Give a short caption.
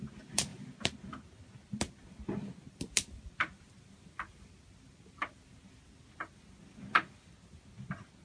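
Campfire wood crackling and popping.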